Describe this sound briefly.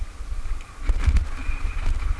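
Wind buffeting the microphone of a camera on a mountain bike riding down a rough dirt trail, a constant low rumble, with the bike's frame and parts knocking and rattling as it jolts over ruts and stones.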